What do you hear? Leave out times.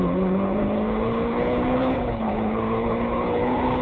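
Peugeot 106 rally car's four-cylinder engine heard from inside the cockpit, run hard through the gears at stage pace.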